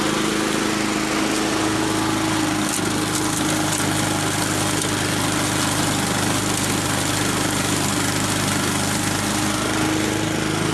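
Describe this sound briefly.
Honda walk-behind lawn mower's single-cylinder four-stroke engine running steadily under load as the mower cuts grass.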